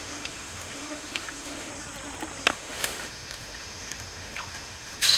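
Stream trickling with a faint insect buzz and a few light crackles from a wood fire under an empty, smoking wok. Near the end a loud sizzle starts suddenly as a ladleful hits the hot wok.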